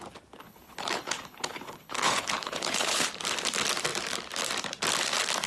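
Plastic snack bag crinkling as it is handled and its top folded over. A few light rustles come first, then it turns loud and dense about two seconds in.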